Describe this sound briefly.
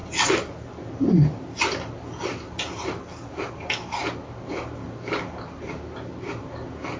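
Hongok (Jonathan) apple being bitten and chewed close to the microphone: irregular crunches all through.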